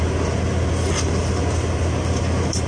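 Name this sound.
playing cards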